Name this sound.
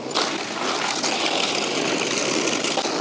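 wood chipper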